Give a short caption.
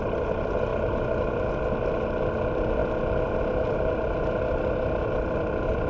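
Freshly overhauled motorcycle engine running steadily at cruising speed, heard from on the bike, first inside a road tunnel.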